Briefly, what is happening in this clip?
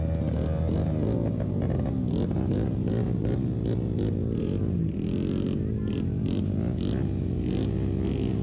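Dirt bike engines revving hard as they push through deep mud, the pitch climbing and falling again and again.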